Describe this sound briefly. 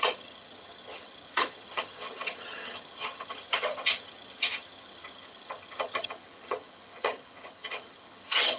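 Small screws being fitted by hand into an Amiga 1000's sheet-metal top shield: irregular light metallic clicks and taps.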